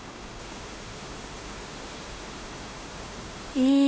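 Steady, even hiss of background noise in a pause between phrases of a chanted Quran recitation. Near the end a voice comes back in on a long held note.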